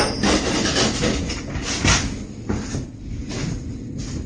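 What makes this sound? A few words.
metal parts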